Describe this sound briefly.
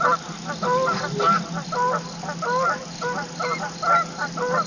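A faint, continuous chorus of many short, overlapping animal calls, with a steady low hum underneath.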